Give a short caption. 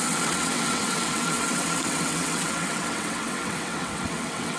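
Class 166 Turbo diesel multiple unit pulling out.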